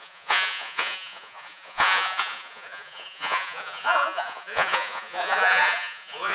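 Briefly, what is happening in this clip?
Badminton rackets hitting the shuttlecock in a fast doubles rally: about half a dozen sharp, irregularly spaced smacks.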